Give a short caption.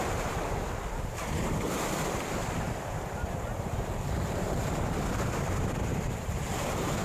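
Choppy sea with small waves washing in at the water's edge, and wind buffeting the microphone.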